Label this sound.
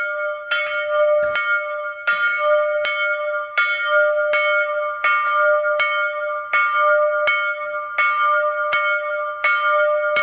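church bell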